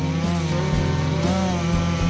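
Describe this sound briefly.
Echo CS-620P two-stroke chainsaw running under load, its engine pitch wavering up and down as it cuts.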